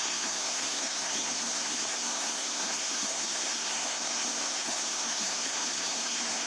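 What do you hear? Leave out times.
Small waterfall pouring and dripping off a rock overhang, splashing onto wet ground and into a shallow pool. A steady, even hissing splash that does not change.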